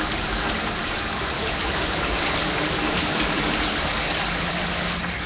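Steady, dense rushing noise from a film soundtrack playing through the hi-fi speakers, with faint low hums beneath it, dropping off abruptly at the end.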